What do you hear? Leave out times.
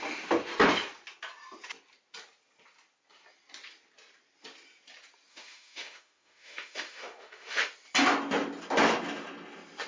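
A jumble of knocks and clatters from hard objects being handled and set down on a workbench, in two busy spells.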